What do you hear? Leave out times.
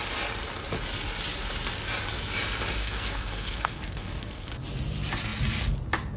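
Beaten eggs sizzling in hot oil in a stainless steel frying pan.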